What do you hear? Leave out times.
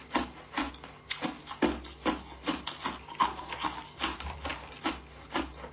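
Hard ice cubes being bitten and chewed close to the microphone.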